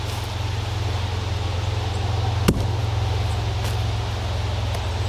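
A square concrete paver set down onto a bed of crushed gravel, giving one sharp knock about two and a half seconds in, over a steady low rumble.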